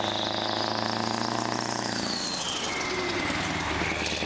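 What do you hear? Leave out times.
Scania truck diesel engines with open exhaust pipes, running loud and deep as the trucks drive past and pull away.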